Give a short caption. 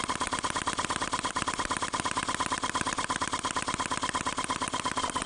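RETROL HM01 four-stroke model petrol engine running at a fast, even beat.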